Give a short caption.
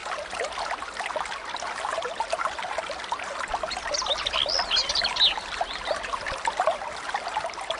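Looped nature-sound recording of trickling stream water with a cluster of short chirping calls.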